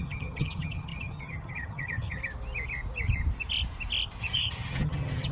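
A small songbird singing in the background: a quick run of chirps, then three or four louder, higher notes about three and a half seconds in, over a steady low rumble.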